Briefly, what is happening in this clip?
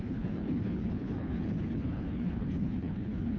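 Motorcycle travelling at highway speed: steady, loud wind rush and road noise on a camera mounted low on the bike.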